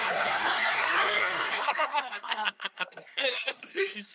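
A studio audience laughing and clapping for about two seconds, cut off suddenly, then a few men laughing in short bursts.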